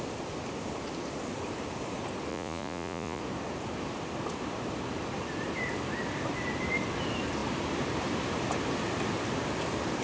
Antakalnis, Lithuania, on the bridge
small microphones hidden between the boards of the bridge - to hide from strong wind
Trakų rajono savivaldybė, Vilniaus apskritis, Lietuva